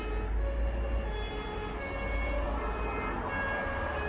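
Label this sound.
siren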